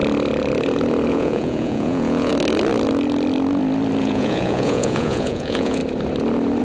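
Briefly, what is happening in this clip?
An enduro dirt bike's engine is revving up and down through the throttle and gears as it rides a dirt trail. The pitch rises and falls over and over.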